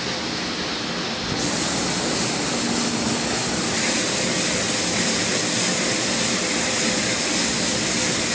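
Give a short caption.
Industrial batch nut frying machine running: a steady mechanical hum and hiss from its motors and the hot oil frying.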